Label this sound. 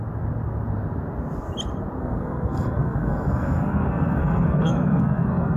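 aircraft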